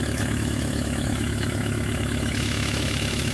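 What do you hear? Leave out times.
Single-engine piston tow plane running at idle.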